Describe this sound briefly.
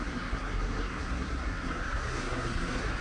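Road traffic on a multi-lane city street: cars driving past one after another over a steady low rumble.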